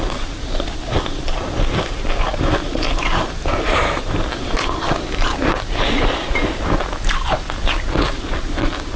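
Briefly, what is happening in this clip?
Close-miked biting and chewing of a pink frozen food, with many sharp crunches one after another at an uneven pace.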